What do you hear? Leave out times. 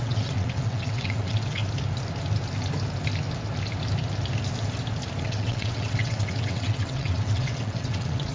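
Lentil meatballs frying in shallow oil in a wok, with a steady sizzle full of small crackling pops. A steady low hum runs underneath.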